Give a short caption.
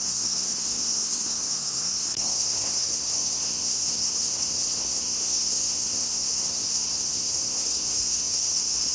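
Steady, high-pitched shrilling chorus of insects.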